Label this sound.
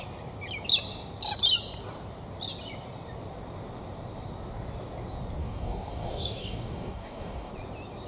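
bird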